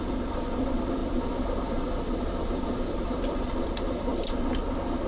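Soft scratching of colouring strokes on watercolour paper over a low room hum, with a couple of slightly louder strokes about three and four seconds in.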